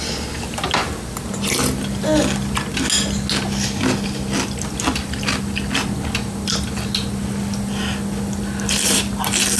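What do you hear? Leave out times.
A person eating close by: chewing with scattered small clicks from a spoon.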